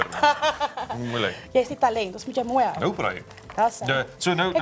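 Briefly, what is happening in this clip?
People talking over a wire whisk beating thick yoghurt in a ceramic bowl; the whisk's stirring and light clicks against the bowl sit under the voices.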